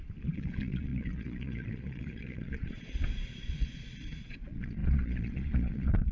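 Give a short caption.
Underwater sound picked up by a diver's handheld camera housing.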